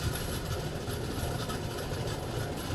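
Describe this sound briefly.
Vaishali Superfast Express passenger train running at speed, heard from a coach doorway: a steady rumble and clatter of wheels on the track with rushing wind.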